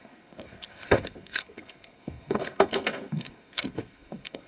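Scattered knocks and clicks of handling, irregular and sharp, with the busiest clusters about a second and a half and two and a half seconds in.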